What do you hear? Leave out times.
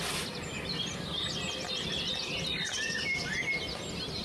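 Several songbirds singing at once in a faint spring dawn chorus: scattered high chirps and quick rattling trills over a steady background hiss.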